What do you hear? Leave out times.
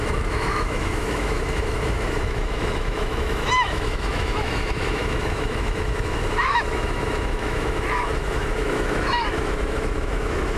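Steady rumble of a moving vehicle's engine and wind on the microphone.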